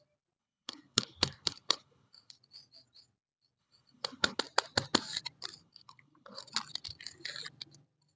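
Crinkly plastic lollipop wrapper being handled and peeled open, in three bursts of sharp crackles with quiet gaps between. The last burst, near the end, is the densest crackling.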